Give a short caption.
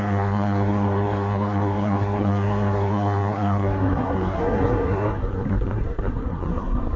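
Motorcycle engine droning at a steady road speed, heard from the bike itself.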